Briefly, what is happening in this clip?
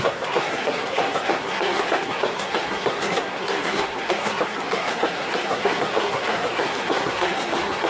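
1929 Fairbanks Morse two-cylinder stationary engine of just over 5,000 cubic inches running steadily without load, its valve gear and running parts making a dense, even clatter of fast ticks.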